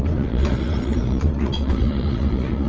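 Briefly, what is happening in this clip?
Steady low mechanical hum of running machinery.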